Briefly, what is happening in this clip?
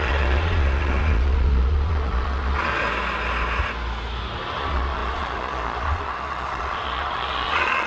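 Hydraulic pump of a radio-controlled MAN truck's loader crane whirring in stretches as the crane and grab bucket move.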